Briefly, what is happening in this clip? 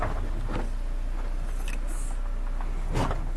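Vehicle rolling slowly down a rocky dirt track: a steady low rumble with several knocks and rattles as the wheels go over loose stones.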